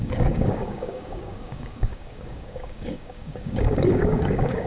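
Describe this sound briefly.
Scuba diver breathing through a regulator underwater.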